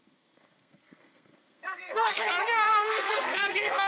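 About two seconds of faint background, then loud, high-pitched voices of several young men yelling at once, with no clear words.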